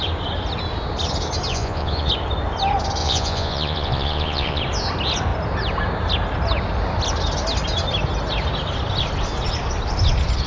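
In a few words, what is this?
bird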